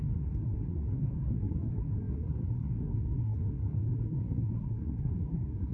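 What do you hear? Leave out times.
Steady jet airliner cabin noise heard from a window seat beside the engine during the approach to landing: a low, even rumble of engines and airflow, with a faint steady tone above it.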